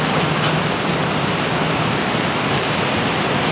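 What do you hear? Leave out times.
Steady outdoor noise, a hiss like wind moving through trees, with a few faint high chirps.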